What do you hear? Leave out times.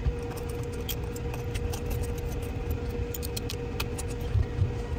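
Irregular small clicks, ticks and scrapes of a metal pick chipping and prying broken back-glass shards off an iPhone 12 Pro Max's frame, with shards tinkling onto the mat. A faint steady hum runs underneath.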